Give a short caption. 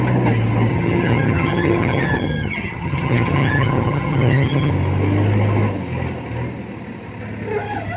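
JCB backhoe loader's diesel engine working under load.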